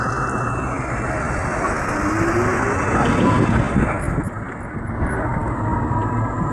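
Steady rumble and road noise of a moving rickshaw, heard from inside its open passenger cabin, dipping briefly a little past the middle.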